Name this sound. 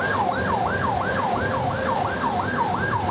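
siren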